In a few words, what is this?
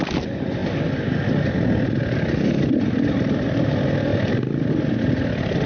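motorcycle engine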